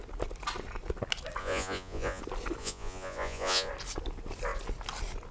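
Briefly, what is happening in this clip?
Close-miked eating sounds of a person chewing, smacking and slurping mouthfuls of spicy hotpot.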